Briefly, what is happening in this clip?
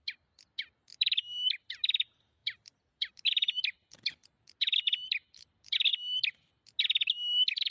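Prenjak birds calling in a rapid, continuous chatter of sharp high chirps and short repeated trilled phrases with only brief gaps. This is the noisy, agitated prenjak call ('prenjak ribut') used as a trapping lure.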